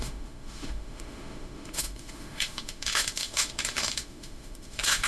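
Foil Pokémon booster-pack wrapper crinkling and tearing in short crackly bursts, loudest near the end.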